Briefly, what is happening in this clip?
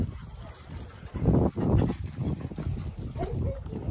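English Pointer puppies lapping milk from a shared tray: irregular wet lapping and smacking sounds.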